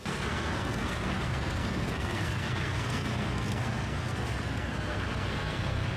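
Steady street traffic noise with a low rumble, cutting in abruptly a moment in.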